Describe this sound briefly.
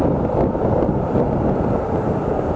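Wind buffeting an action camera's microphone while riding an electric scooter, a dense low rushing noise with road rumble.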